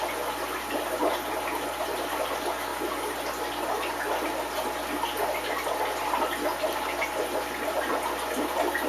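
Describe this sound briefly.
Aquarium sponge filter running, with a steady bubbling and gurgling of water made of many small pops.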